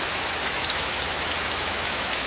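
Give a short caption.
Gentle rain falling steadily: an even hiss with scattered ticks of single drops.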